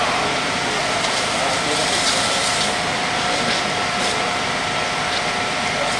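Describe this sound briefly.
Steady rushing noise of a firefighting scene: a fire hose's water jet and the burning building, over a faint steady mechanical whine, with a few faint crackles.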